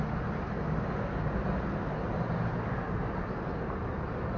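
Steady motor-vehicle noise, an even rush with a low hum underneath and no clear changes.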